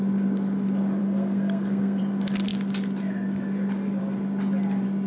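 A steady low hum throughout, with a few brief crinkles of a cellophane bag being handled about two and a half to three seconds in.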